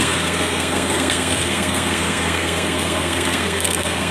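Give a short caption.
Hitachi Zaxis 200-5G excavator's diesel engine running steadily with a low, even hum.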